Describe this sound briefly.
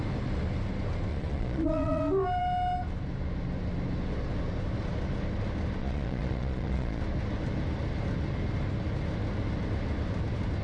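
Class 33 diesel locomotive's Sulzer eight-cylinder engine droning steadily, heard from inside the cab on the move.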